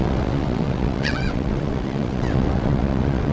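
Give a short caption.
Ocean surf breaking, with wind on the microphone.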